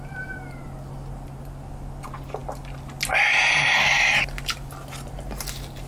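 A man drinks from a cup with little sound, then lets out one loud, breathy 'haa' lasting about a second, the exhale after a mouthful of hot, spicy liquid.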